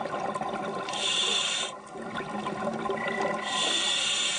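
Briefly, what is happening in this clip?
Scuba diver's exhaled bubbles heard underwater.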